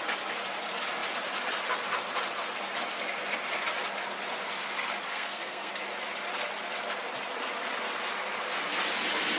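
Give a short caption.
N gauge model trains running on the layout's track: a steady, hiss-like whirr of small wheels and motors.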